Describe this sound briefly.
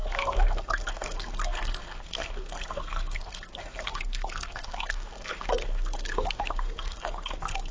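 Running water pouring and trickling without pause, a continuous splashing, bubbling stream with a low rumble underneath.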